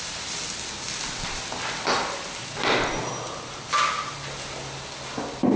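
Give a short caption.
Hot, burnt plastic light bulbs sizzling and hissing as they are doused.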